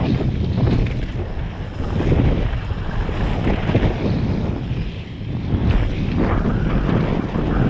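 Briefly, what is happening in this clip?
Wind buffeting a helmet-mounted camera's microphone as a mountain bike rides fast downhill over a gravel trail, with tyres crunching on loose stones and the bike rattling over bumps.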